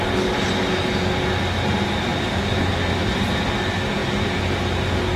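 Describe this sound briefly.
Steady roar of ocean surf and wind.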